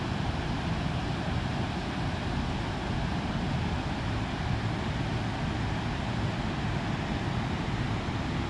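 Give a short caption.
River water flowing: a loud, steady, even rush that holds without a break.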